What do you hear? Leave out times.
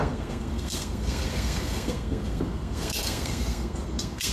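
Irregular metal clicks and clinks of a steel ball-bearing drawer slide rail being handled and fitted against a steel rack-mount chassis, with a few brief sliding rasps.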